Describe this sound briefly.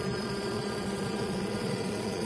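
CNC router machining ABS plastic sheet, with its spindle and dust extraction running: a loud, steady whine of several held tones over a hiss.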